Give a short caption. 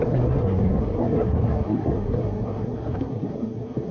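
Underwater ambience.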